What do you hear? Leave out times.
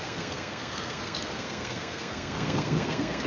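A steady, even hiss of outdoor noise.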